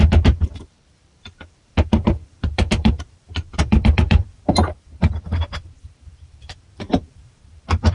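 Steel chisel picking and scraping old wood out of the eye of a hatchet head held in a vise, with short runs of quick sharp clicks as the blade knocks against the steel walls, broken by brief pauses.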